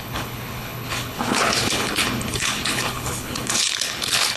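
Foil wrapper of a Yu-Gi-Oh booster pack crinkling as it is handled and torn open. It starts about one and a half seconds in and gets louder and denser near the end.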